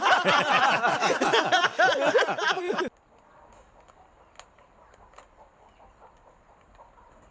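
Audio from an inserted film clip: a loud burst of dense, rapidly wavering voice-like sounds that cuts off sharply about two and a half seconds in. After it come only faint small clicks of fingers handling a thin plastic tube.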